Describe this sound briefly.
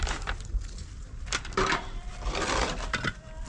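Hand building work: irregular scraping and crunching strokes.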